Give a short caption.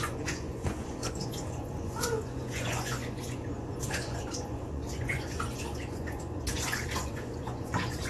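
Water dripping and splashing in a bathtub around a wet cat being held, in short irregular splashes over a steady low hum.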